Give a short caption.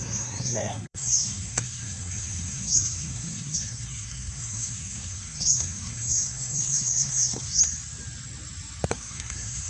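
Birds calling in quick runs of short, high chirps that sweep downward, over a steady high insect whine.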